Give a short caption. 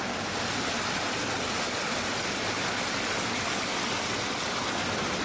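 Hot-spring water running steadily into an open-air rock bath, a constant rushing splash.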